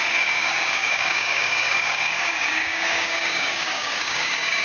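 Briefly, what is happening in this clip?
Electric rotary polisher with a soft foam pad buffing car paint with polishing compound.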